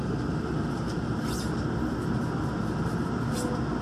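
Steady running noise inside a Daegu Metro Line 3 rubber-tyred monorail car as it pulls out of a station, a low rumble and hum. Two brief high hisses about one and a half and three and a half seconds in.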